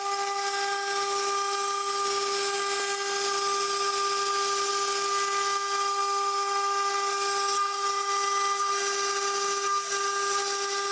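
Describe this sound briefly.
CNC router spindle running at a steady high-pitched whine while its small engraving bit cuts a fretwork pattern through an MDF board, with a hiss of cutting under the whine.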